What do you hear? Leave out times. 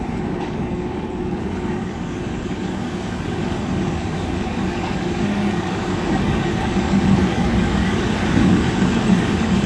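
Düsseldorf Airport SkyTrain (H-Bahn suspended monorail) car running along its overhead guideway, heard from inside the car.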